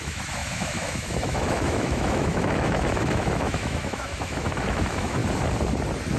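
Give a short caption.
Thunderstorm: strong gusting wind buffeting the microphone over a loud rush of heavy, wind-driven rain. The level swells and eases with the gusts.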